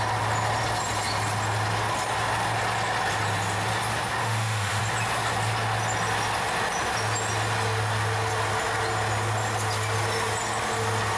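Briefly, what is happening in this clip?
Small crawler bulldozer's diesel engine running steadily under load as it pushes dirt fill.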